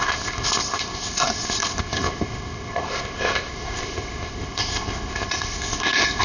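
Thin plastic card sleeve crinkling and clicking as a trading card is slid into it: a run of short, scattered rustles and clicks, the loudest a little before the end.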